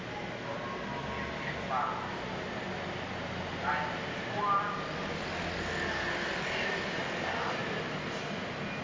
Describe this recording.
Old street, Traffic Sound, Vendors Publicity, Zoom H2n MS+XY